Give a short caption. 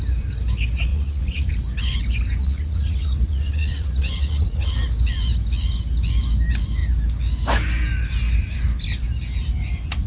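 Rural outdoor ambience: birds chirping on and off over a steady, high, even ticking and a low steady rumble.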